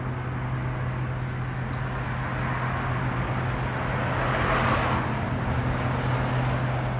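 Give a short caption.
Outdoor background with a steady low hum and a vehicle passing.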